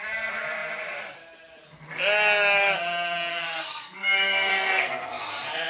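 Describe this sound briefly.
Goats bleating, call after call, each bleat wavering in pitch.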